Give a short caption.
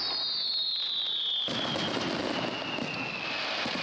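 Star mine fireworks going off: shells bursting with sharp bangs.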